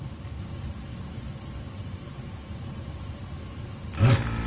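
Electric desoldering gun's vacuum pump triggered about four seconds in: a sharp click, then a buzzing hum for about a second as it draws molten solder off a joint on the turntable's strobe board.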